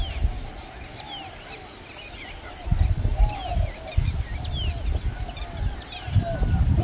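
Wild birds calling outdoors: many short, falling chirps repeat, over lower wavering call notes. Irregular low rumbling sits underneath, dies down for a couple of seconds, then returns and builds near the end, and a steady high hiss runs throughout.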